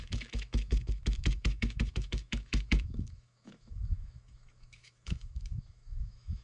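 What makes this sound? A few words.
spray painting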